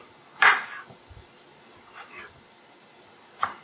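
Kitchen knife chopping pickles on a wooden cutting board: one sharp knock about half a second in, then a few lighter taps near the end.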